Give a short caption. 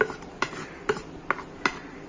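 A wooden spatula knocking and scraping against a ceramic plate and the rim of a steel pan as roasted vermicelli is pushed off into boiling milk.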